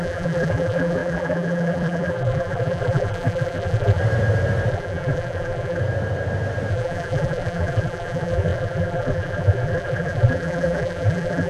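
Steady droning hum with a constant high tone and a pulsing low throb. Near the end a short rising sound cuts briefly through it.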